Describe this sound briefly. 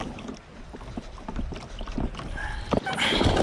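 Scattered knocks and clicks.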